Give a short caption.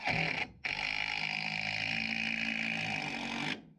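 Cordless driver screwing a wooden batten to a block wall.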